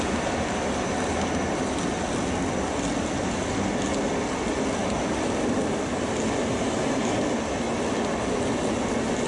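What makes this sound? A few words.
passenger train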